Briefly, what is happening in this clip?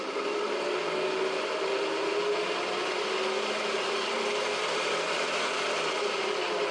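2-horsepower DC permanent-magnet treadmill motor spinning a Bridgeport mill's step-pulley belt drive, run up on its variable speed control.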